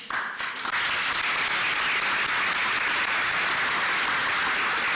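Audience applauding: a few scattered claps at first, filling out within about a second into steady, full applause.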